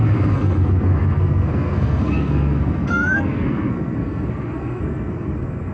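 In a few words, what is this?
vehicle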